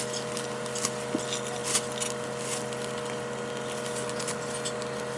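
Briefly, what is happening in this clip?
Thin plastic grocery bag rustling as it is handled and opened, with a few light clicks and clinks, over a faint steady hum.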